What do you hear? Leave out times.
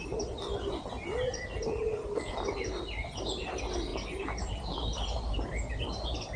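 Several songbirds chirping and singing in a forest, many short high calls overlapping.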